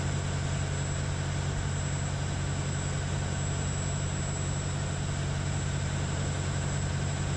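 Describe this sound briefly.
Cummins 855 Big Cam 14-litre six-cylinder diesel running steadily under load on an engine dynamometer at cruise speed, about 1500 rpm. A steady high-pitched whine sits above the engine note.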